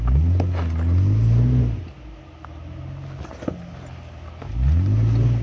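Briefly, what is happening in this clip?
Rivian R1T electric pickup crawling down a rocky trail: rocks crunching and knocking under the tyres.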